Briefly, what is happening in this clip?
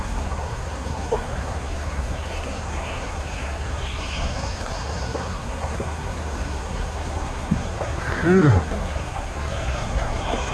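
Slow river water flowing and trickling steadily.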